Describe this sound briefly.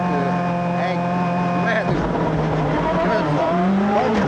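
Ford Focus WRC's turbocharged four-cylinder rally engine, heard from inside the cockpit while the car drives at speed.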